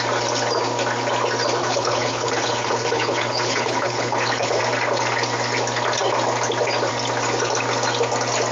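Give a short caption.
Electrolux 13 kg washing machine with water running and splashing inside, a steady watery noise with many small splashes over a steady low hum.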